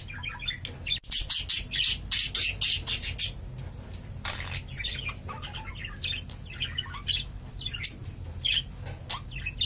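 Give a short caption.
Budgerigar warbling and chattering.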